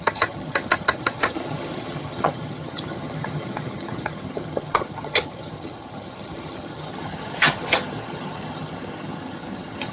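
A run of sharp clicks and knocks: about seven in quick succession in the first second and a half, then scattered single ones, with a louder pair near the end.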